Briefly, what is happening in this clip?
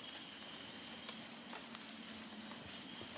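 Steady chorus of forest insects: several high, unbroken trilling tones layered together, one of them pulsing rapidly.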